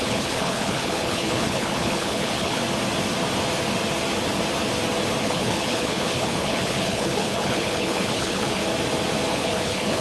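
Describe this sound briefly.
Vertical screw unloader running steadily as its rotating intake head digs into loose bulk material: an even hiss with a steady hum.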